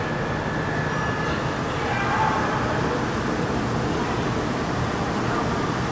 Rooftop party and helicopter flyover in Penn Quarter, downtown DC.